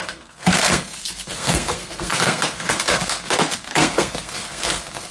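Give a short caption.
Clear plastic wrapping crinkling and rustling as it is pulled off and bunched up by hand, with irregular crackles and a few louder bursts.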